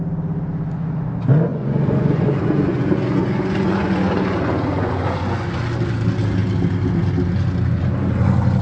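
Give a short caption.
Straight-piped 2002 Ford Mustang GT 4.6-litre V8.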